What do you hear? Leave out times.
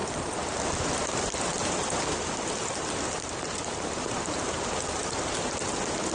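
Steady rain falling: an even hiss with many sharp drop hits ticking at irregular moments throughout.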